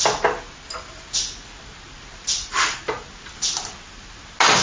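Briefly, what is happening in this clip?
Spanners clicking and clinking on metal on a VW TDI diesel engine as its injector pipe unions are cracked loose to bleed fuel through. The clicks and knocks are irregular.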